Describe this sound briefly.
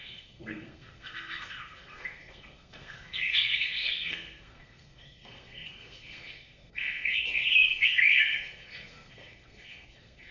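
Red-whiskered bulbul singing.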